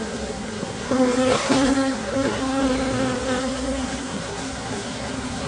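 A mass of honeybees buzzing steadily from a disturbed colony being scooped out of an opened roof. The buzz swells louder for a few seconds starting about half a second in, then settles back.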